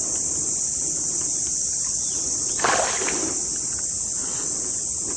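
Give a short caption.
A hooked small black bass splashing and thrashing at the surface as it is played to the boat.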